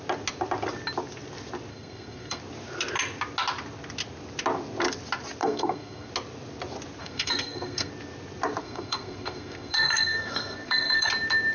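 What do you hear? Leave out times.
Scattered metallic clicks and clinks of a torque wrench and socket extension on the water pump's small bolts as they are torqued to 9 foot-pounds. Several of the clicks ring briefly.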